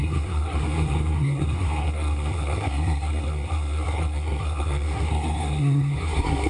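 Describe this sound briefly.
Kawasaki ZX-7R's 750cc inline-four engine heard onboard at track speed over steady wind rush.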